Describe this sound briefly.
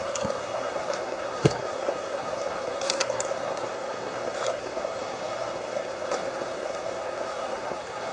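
Engine-driven homemade firewood processor running with a steady hum, with wood cracking and splintering as it is split.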